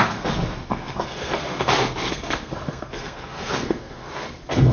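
Trading cards and their packaging being handled: soft, irregular rustling and scraping, with a sharp click just after the start and a louder low sound near the end.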